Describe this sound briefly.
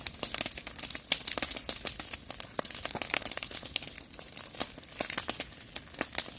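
Dry grass burning, crackling with many sharp, irregular snaps and pops.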